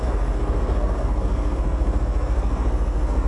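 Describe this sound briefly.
Semi truck's diesel engine and road noise heard inside the cab at highway speed, a steady low drone.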